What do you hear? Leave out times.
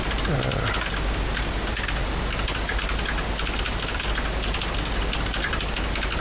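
Typing on a computer keyboard: a quick, irregular run of keystrokes.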